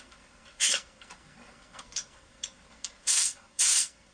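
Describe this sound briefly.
Short blasts of compressed air hissing from a hand-held inflator gun fed by the Parkside 24-litre compressor's hose.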